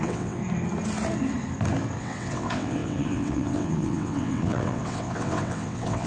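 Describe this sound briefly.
Foil-wrapped tube and string being handled on a wooden bench: scattered crinkles and taps. Behind them are low, drawn-out calls.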